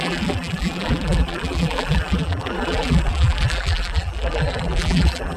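YT Jeffsy full-suspension mountain bike ridden along a dirt singletrack: tyres on the dirt and the bike rattling over bumps, with an uneven low rumble throughout and a few sharp clicks in the second half.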